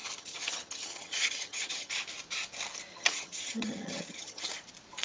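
Scissors snipping through paper in a run of short cuts, with the paper rustling as it is turned; two sharper clicks, about three seconds in and near the end.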